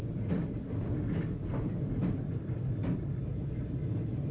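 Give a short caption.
Vintage electric tram running along its track, heard from inside the wooden saloon: a steady low rumble of wheels and motor with irregular clicks and knocks from the running gear on the rails.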